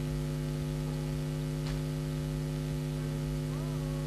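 Steady electrical mains hum from the microphone and sound system, with a faint click about two seconds in.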